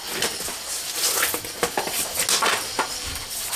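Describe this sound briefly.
A live snakehead fish flopping and slapping on a wet concrete floor, tangled in a nylon hand net, with the net rustling: irregular wet slaps.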